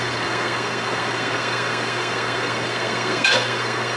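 A ceramic plate clinks once against the dish rack as it is lifted out, about three and a half seconds in, over a steady low room hum.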